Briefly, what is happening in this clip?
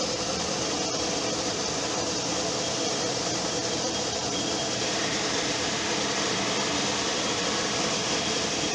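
Metal lathe running steadily with the spindle turning, its motor and gearing giving a constant whir with many steady tones, while a 1-1/8 inch high-speed steel drill bit bores out a polyurethane bushing held in the chuck.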